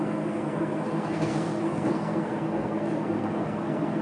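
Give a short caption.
Steady low hum with a faint hiss: room tone, with no distinct event.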